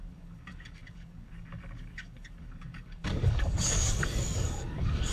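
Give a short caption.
Boat engine running steadily with a low drone.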